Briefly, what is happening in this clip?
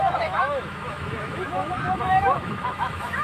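Kubota combine harvester's engine running steadily, a constant hum, with several people's voices talking and calling out over it.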